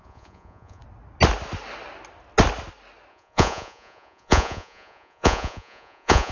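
Six shots from a Glock 42 pistol chambered in .380 ACP, fired at a steady pace about a second apart, each a sharp crack with a short fading tail.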